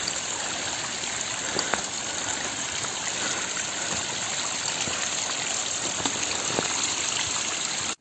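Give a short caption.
Small mountain stream trickling and running steadily.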